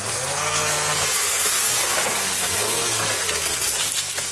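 Snowmobile engines running, their pitch rising and falling in two slow swells, under a loud steady rushing noise.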